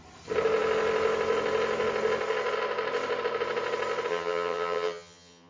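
Hao Sheng HS217 airbrush compressor's piston motor running with a steady, loud hum and a hiss of air, starting about half a second in and cutting off about five seconds in, the hiss trailing on briefly. It is not a silent-type compressor.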